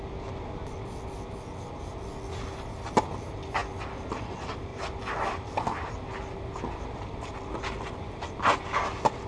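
Tennis rally on a clay court: rackets striking the ball and the ball bouncing give a string of sharp pops at irregular spacing, the loudest near a third and near three quarters of the way in, with shoes scuffing and sliding on the clay.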